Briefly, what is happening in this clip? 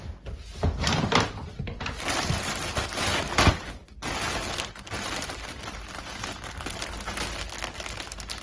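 Clear plastic garment bags crinkling and rustling as hands handle and open them, along with the rustle of the cotton clothing inside. The sound comes in irregular bursts with a few brief pauses.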